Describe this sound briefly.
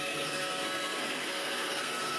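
iRobot Roomba robot vacuum running on carpet: a steady whir of its motor and brushes with a thin, steady high whine on top.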